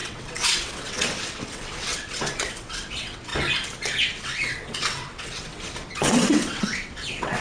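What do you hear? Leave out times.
Caged parakeets chirping and chattering, with a paper food wrapper crinkling and rustling in hand.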